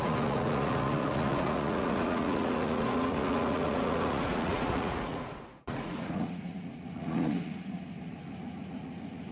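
1965 Ford Mustang V8 heard from inside the cabin, pulling under throttle. About five and a half seconds in it cuts abruptly to a Mustang V8 idling, with one short throttle blip about a second and a half later.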